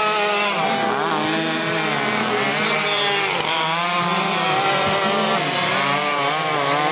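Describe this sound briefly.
Several RC racing boats running flat out on the water, the whine of their motors overlapping and repeatedly rising and falling in pitch as the boats pass by.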